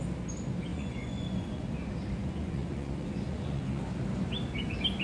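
Steady low background hum with a few faint, thin high-pitched chirps early on, and a short run of quick chirping notes near the end.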